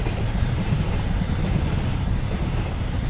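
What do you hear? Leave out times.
JR Freight container train passing close by behind an EH500 electric locomotive, a steady heavy rumble of wheels on rail from the long string of container flat wagons.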